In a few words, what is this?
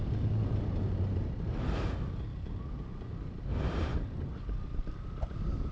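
paramotor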